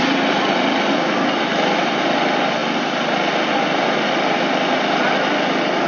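Steady outdoor background noise: a hum of distant traffic with faint, indistinct voices.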